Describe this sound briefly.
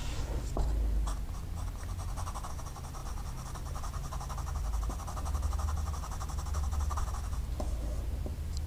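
Graphite pencil shading on paper: faint, quick back-and-forth scratching strokes.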